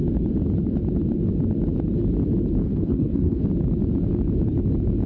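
Cabin noise of a Boeing 737-800 rolling down the runway just after landing: a loud, steady low rumble from its CFM56 engines and landing gear, with a fast irregular rattle on top.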